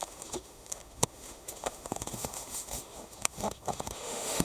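Scattered light clicks and knocks from a food jar and cutlery being handled, a few sharp ones standing out about a second in and again about three and a half seconds in.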